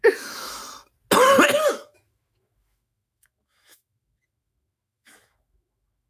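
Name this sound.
cough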